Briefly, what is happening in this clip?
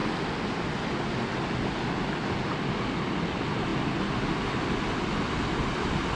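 Water rushing steadily over the rocks below a weir: a continuous whitewater noise close to the microphone.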